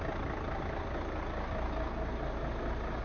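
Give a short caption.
A concrete mixer truck's diesel engine running steadily amid city street noise, with people talking.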